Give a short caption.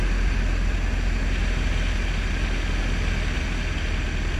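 Paramotor engine and propeller running under power, the pitch wavering slightly.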